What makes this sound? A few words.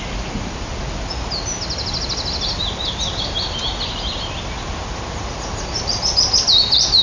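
bird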